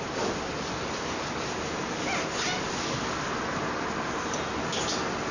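Steady background hiss of room tone, with a few faint brief sounds about half a second, two and four and a half seconds in.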